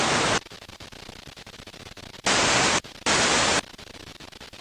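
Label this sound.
tape static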